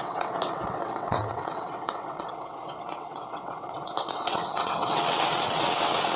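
Spatula scraping and tapping a pan as chopped okra, onion, garlic and chillies are stir-fried in oil, with scattered clicks over a frying sizzle. About four and a half seconds in, the sizzle turns much louder.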